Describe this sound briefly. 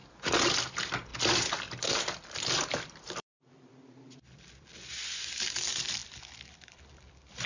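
Clear slime full of air bubbles being pressed and squeezed by hand, giving wet squelching and crackling in repeated bursts.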